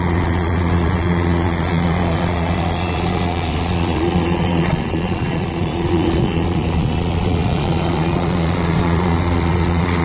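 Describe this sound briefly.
Komatsu hydraulic excavator's diesel engine running steadily, its pitch rising and falling a few times as it works.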